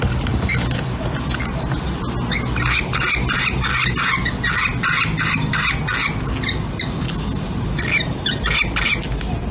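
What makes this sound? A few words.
lovebird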